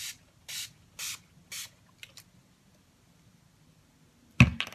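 Four quick pumps of a makeup setting spray bottle, each a short hiss of fine mist, about half a second apart. Near the end, a sharp knock followed by a few small clicks.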